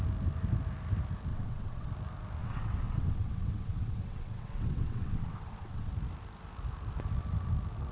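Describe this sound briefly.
Wind buffeting a camcorder microphone: a loud, rumbling low roar that keeps wavering.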